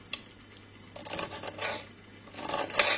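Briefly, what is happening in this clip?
Kitchen knife chopping crisp broccoli leaf stalks on a cutting board.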